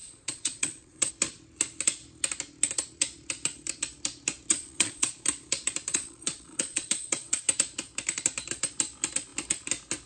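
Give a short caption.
Beyblade Burst spinning tops in a plastic stadium.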